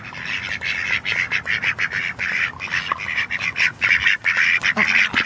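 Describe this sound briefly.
Several domestic ducks quacking and chattering as they feed from a tin can, with many rapid clicks as their bills rattle against the metal.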